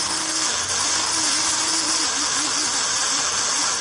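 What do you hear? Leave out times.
Homemade electric cigarette-filling machine, its small adaptor-powered motor running steadily as it packs loose tobacco into an empty cigarette tube.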